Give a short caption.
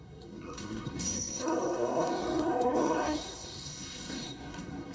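GE B23-7 diesel locomotive sounding its Nathan K3LA three-chime air horn for a grade crossing: four blasts.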